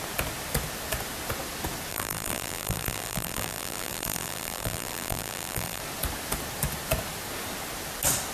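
Computer keyboard being typed on: separate key clicks, about three a second, with one louder keystroke near the end.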